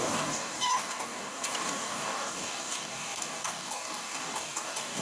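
Hand tool clicking and tapping against motorcycle engine parts: a sharp metallic clink about half a second in, then scattered light ticks over a steady background hiss.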